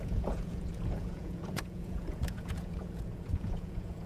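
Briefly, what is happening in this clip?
Wind on the microphone and water against the hull of a bass boat, with a steady low hum and a few sharp knocks and clicks on the deck.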